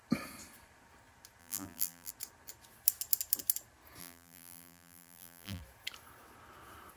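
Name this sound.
small parts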